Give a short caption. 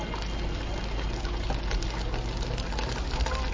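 Momos deep-frying in the basket of an electric deep fryer, the oil sizzling and crackling steadily over a low hum.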